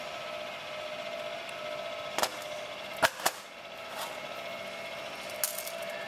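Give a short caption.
Steel parts clicking and tapping against each other as a ball bearing and shaft are handled in a flanged steel housing: a few sharp clicks.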